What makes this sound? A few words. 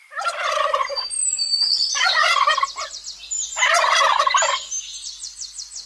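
wild turkey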